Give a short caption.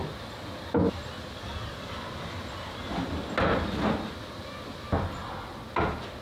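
Wooden cabinet sections knocking against each other as they are set and adjusted by hand.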